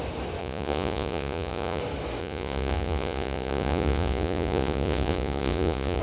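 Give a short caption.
Running noise inside a Hankyu 7000-series electric train car.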